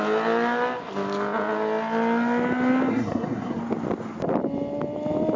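A 1000cc sport motorcycle engine at full throttle, accelerating hard through the gears. Its pitch climbs steadily in each gear and drops at each upshift.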